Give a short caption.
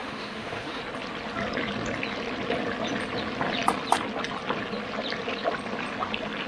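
Pork frying in a large pan: a steady sizzle with many small scattered crackles.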